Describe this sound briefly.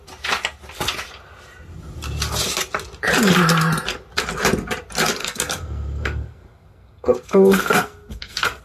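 Objects being handled and moved about on a craft desk while searching for scissors: scattered clicks and taps with a few dull thumps.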